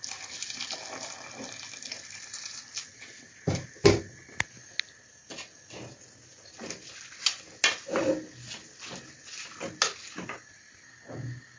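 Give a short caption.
A wooden spoon stirring and turning kunde (cowpea) leaves in an aluminium pot, with irregular knocks and scrapes against the pot. A faint steady high whine runs underneath.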